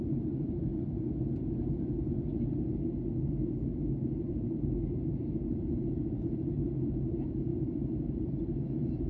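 Steady cabin drone of a Boeing 737-800 in flight, from its CFM56-7B turbofan engines and the airflow over the fuselage. It is an even low hum with no change in pitch or level.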